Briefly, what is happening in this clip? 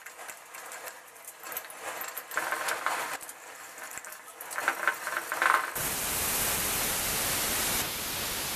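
Wooden knife-handle scales being filed by hand in short, irregular scraping strokes.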